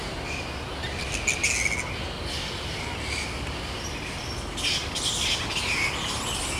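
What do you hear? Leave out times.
A roosting colony of flying foxes squabbling: a continuous din of high-pitched chattering squeaks and squeals, with louder flurries now and then.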